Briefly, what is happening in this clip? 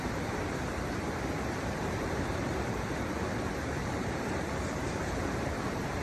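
River water rushing over the low drops of a stepped riverbed, a steady, even rush with no breaks.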